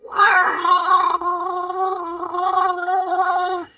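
A young boy imitating Chewbacca's Wookiee roar with his voice. It is one long call held for about three and a half seconds, dipping in pitch at the start, then steady, and cutting off just before the end.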